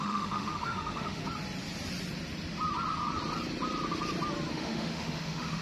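Caged zebra doves (perkutut) cooing: phrases of quick rolling coos, one from the start to about one and a half seconds in and another group from about three to five seconds, over a steady low background hum.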